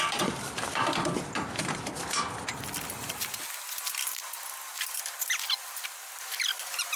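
Irregular light metallic clicks and clinks of hand tools and sockets working on the truck's front wheel hub, with a few short high squeaks near the end.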